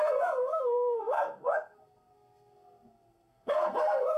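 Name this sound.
dog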